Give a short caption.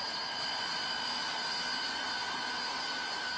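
Rail yard track snow blower running and blasting snow off the tracks: a steady high whine over a rush of blown air.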